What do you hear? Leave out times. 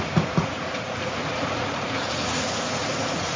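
Chicken curry sizzling steadily in a stainless steel pot.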